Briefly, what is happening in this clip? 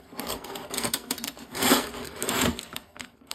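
Tissue paper crinkling and rustling as it is folded back and handled in bursts.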